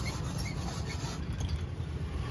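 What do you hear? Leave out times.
Hand-cranked ice-shaving machine grinding a block of ice into fine shavings.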